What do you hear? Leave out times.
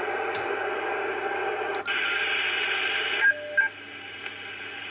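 Kenwood TS-590 HF transceiver's receiver hiss in upper sideband, heard through its speaker as it switches from the 15 m to the 12 m band. There are sharp clicks as keys are pressed and the band changes.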